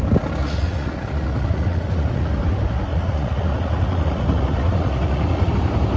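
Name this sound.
truck engine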